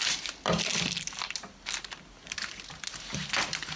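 Paper and plastic wrapping of a diamond-painting kit rustling and crinkling as it is handled, in a series of short, irregular rustles.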